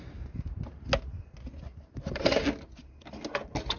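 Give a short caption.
Handling noise: irregular clicks, taps and rustles as plastic air-intake parts and hoses in a car engine bay are worked loose and the phone is moved.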